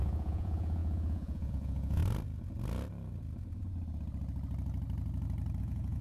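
2014 Harley-Davidson Breakout's Twin Cam 103 V-twin running through aftermarket exhaust pipes, loudest right at the start just after start-up. It is revved twice, about two and three seconds in, then settles to a steady idle.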